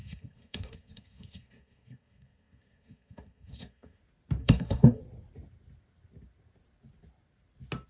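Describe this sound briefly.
Small metal-on-metal scraping and clicking as a knife blade is levered under a folding knife's handle scale to pry it free.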